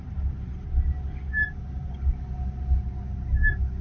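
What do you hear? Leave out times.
Car driving, heard from inside the cabin: a steady low engine and road rumble.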